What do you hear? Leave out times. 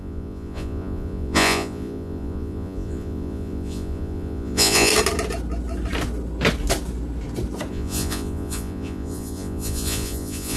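A knife cutting fresh ginger into slivers on a plastic cutting board.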